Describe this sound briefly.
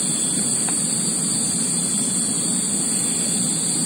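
A steady, high-pitched chorus of insects, constant throughout.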